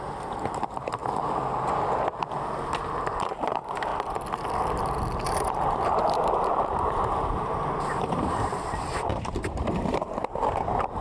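Skateboard wheels rolling on rough concrete, a steady grinding rumble, with frequent sharp pops and clacks as the board's tail and wheels strike the ground during flatground tricks.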